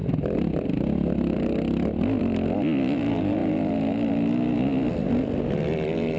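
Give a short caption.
Motocross bike engine recorded on board at the rider's helmet, revving hard and falling back over and over as it accelerates, shifts and slows around a dirt track.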